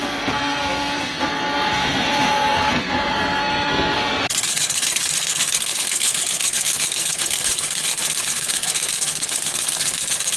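Brush-tufting machine stapling bristle tufts into a plastic brush block: a rapid, even clatter of clicks that starts suddenly about four seconds in. Before it, a steady machine hum with a held tone and a few knocks.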